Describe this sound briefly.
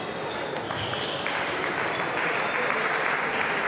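Busy table tennis hall ambience: celluloid-style ping-pong balls clicking off tables and bats on many tables at once, over a steady babble of background voices.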